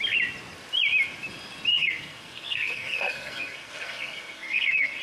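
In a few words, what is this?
birds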